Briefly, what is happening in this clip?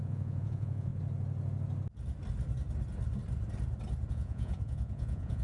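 Big-block 440 V8 in a 1971 Plymouth Scamp, heard from inside the cabin while driving.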